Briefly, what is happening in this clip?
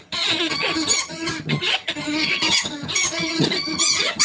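Rubber squeaky dog toys squeaking rapidly and over and over as a puppy bites and tugs at them: a dense run of short, high squeaks with only brief gaps.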